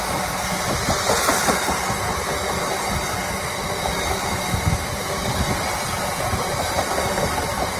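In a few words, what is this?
train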